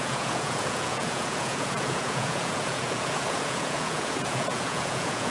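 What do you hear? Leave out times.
A mountain stream flowing: a steady, unbroken rush of water.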